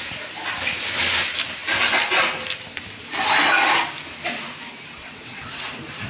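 Thin clear plastic bag crinkling and rustling in uneven bursts as a kitten wriggles inside it, loudest about three and a half seconds in.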